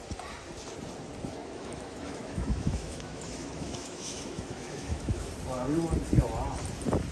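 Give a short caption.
Footsteps going down a stairway and along a station platform: irregular low thumps.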